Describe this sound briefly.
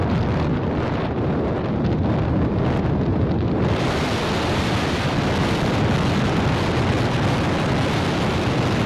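Loud, steady wind buffeting on the microphone over the Bajaj Pulsar 220's single-cylinder engine and road noise at highway speed.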